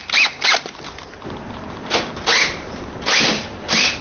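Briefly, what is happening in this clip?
Cordless drill driving wood screws into pre-threaded holes in hardwood, in a series of short trigger bursts, each motor spin-up rising in pitch.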